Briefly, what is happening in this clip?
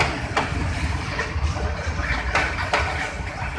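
Bangladesh Railway intercity passenger coaches rolling past close by: a steady heavy rumble with frequent sharp clacks of steel wheels over rail joints.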